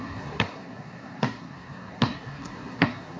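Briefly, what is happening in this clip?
A backing track's sparse beat.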